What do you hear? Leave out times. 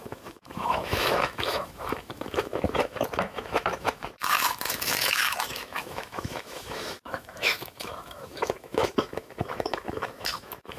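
Close-miked chewing and crunching of big mouthfuls of kimchi and rice.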